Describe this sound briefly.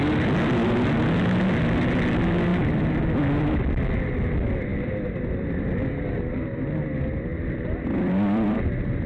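Several pre-1983 motocross motorcycles revving together, close to the rider's own bike, with pitches rising and falling over one another.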